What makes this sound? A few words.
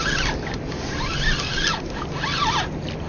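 fishing reel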